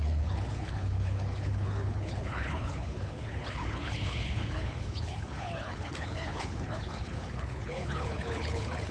Damnoen Saduak, Amphoe Damnoen Saduak, Ratchaburi, Thailand - drone log 12/03/2013
damnoen saduak floating market
(zoom h2, build in mic)
จังหวัดนครปฐม, ราชอาณาจักรไทย